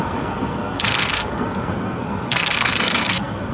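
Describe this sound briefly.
Two coupled Chichibu Railway Deki 500-class electric locomotives running light, a low rumble that fades as they draw away, with no rail-joint clicks on the newly welded long rail.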